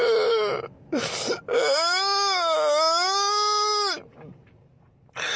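A man crying theatrically: short sobbing sounds, then one long high wail of about two and a half seconds that dips and rises in pitch, then a sharp noisy breath near the end.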